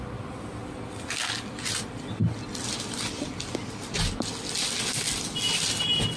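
Soft, intermittent rustles of saree fabric being handled and unfolded, with a couple of light knocks in between.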